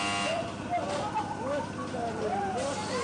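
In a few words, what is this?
voices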